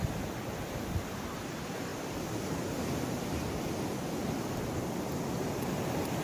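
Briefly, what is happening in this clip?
Steady rush of ocean surf washing onto the beach.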